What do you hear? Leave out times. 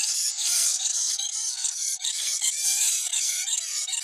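Bats squeaking and chattering, a dense run of rapid high-pitched squeaks: the calls of bats caught in a net.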